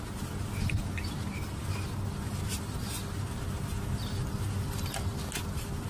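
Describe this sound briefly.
Scattered light clicks and scrapes of hands handling a car's distributor and its ignition wiring, over a steady low hum.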